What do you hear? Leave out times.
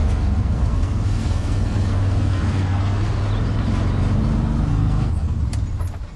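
Side-by-side UTV engine running steadily with a low drone while driving along a dirt trail.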